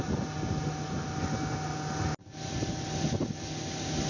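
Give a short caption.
A boat's engine running steadily under way, with wind buffeting the microphone.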